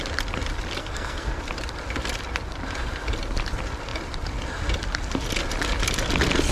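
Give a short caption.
Mountain bike ridden over dirt singletrack: tyres crackling over the trail and the bike rattling and clicking over bumps. A steady low wind rumble on the microphone runs underneath.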